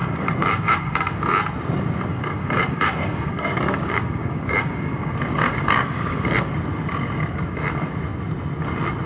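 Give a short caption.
Many quad (ATV) and dirt-bike engines running together at idle, a steady low drone with frequent short crackles.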